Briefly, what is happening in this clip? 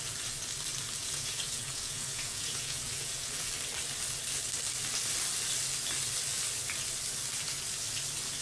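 Beef, pork and vegetables sizzling on a round tabletop yakiniku grill: a steady hiss with scattered small pops of fat.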